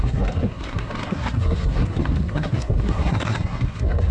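Mountain bike descending a rough, rocky dirt trail at speed: tyres crunching over loose stones, with a rapid stream of clattering knocks and rattles from the bike, under low wind buffeting on the chest-mounted camera's microphone.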